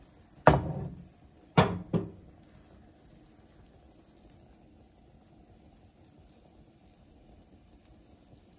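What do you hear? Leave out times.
Five knocks and bumps of a wooden rolling pin against a granite-coated pan as thin lavash dough is unrolled onto it.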